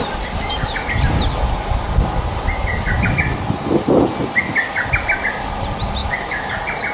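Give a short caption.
Birds chirping in short repeated series in the background.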